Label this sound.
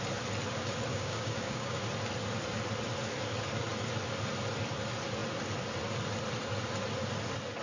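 cooking pot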